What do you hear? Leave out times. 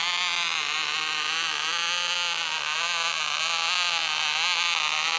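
Vintage OK Cub .049 two-stroke glow engine on a model glider buzzing steadily in flight.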